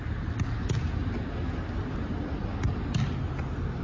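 Soccer ball being volleyed and caught in goalkeeper gloves: two pairs of sharp thuds, each pair a third of a second apart with the second thud louder, and about two seconds between the pairs.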